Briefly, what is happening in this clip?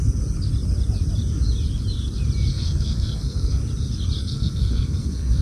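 Small birds chirping at scattered intervals over a steady low rumble.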